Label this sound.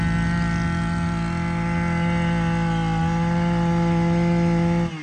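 brush cutter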